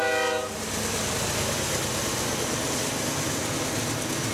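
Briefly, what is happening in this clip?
Diesel freight locomotive approaching and passing, its engine rumble growing louder.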